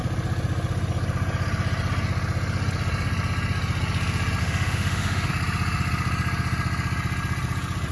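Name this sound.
motorcycle engine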